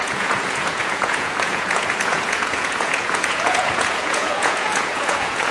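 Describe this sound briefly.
Concert-hall audience applauding: many hands clapping in a dense, steady stream after a performance.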